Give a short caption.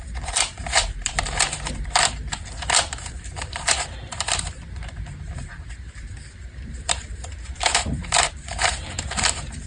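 Plastic Fisher cube puzzle being turned by hand: its layers click and clack as they snap round. The clicks come in two runs of quick turns with a short pause between them.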